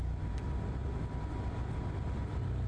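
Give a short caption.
Steady low road-and-engine rumble inside a van cruising on a highway.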